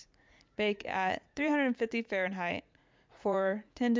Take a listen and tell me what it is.
Speech > Solo speech
How to Bake Chocolate Chip Cookies
A fun, mouth-watering script for baking classic chocolate chip cookies. Ideal for kitchen tutorials and cooking videos. Script: "Cream butter and sugar. Add eggs and vanilla. Mix flour, baking soda, and salt separately, then combine. Stir in chocolate chips. Scoop onto trays. Bake at 350°F for 10–12 minutes. Delicious!"
BakingTips, PublicGuide, VoiceOver, SweetLife, CookiesRecipe, HowTo, HomeBaking